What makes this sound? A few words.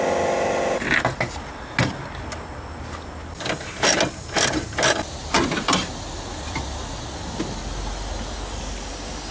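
plastic parts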